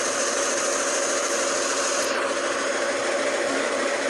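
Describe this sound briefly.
Garbage truck engine running steadily.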